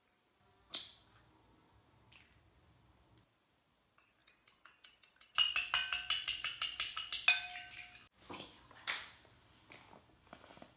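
An egg cracked on a ceramic bowl with a sharp click, then a fork beating it in the bowl with rapid clinking, loudest from about six to eight seconds in. A plastic bag rustles near the end.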